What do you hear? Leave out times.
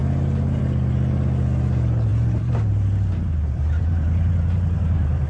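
Toyota Land Cruiser's engine running under load as the 4x4 drives through soft sand.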